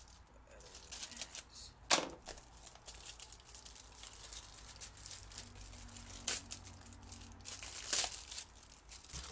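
Plastic packaging crinkling and tearing as it is cut open and handled, in irregular crackles, with a few louder rustles about two, six and a half and eight seconds in.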